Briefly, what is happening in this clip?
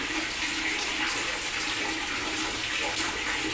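Water running steadily, like a tap pouring into a container, with a faint steady hum underneath.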